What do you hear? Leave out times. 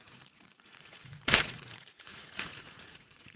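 Plastic mailing bag crinkling as it is cut with scissors and pulled open, with a few sharp clicks.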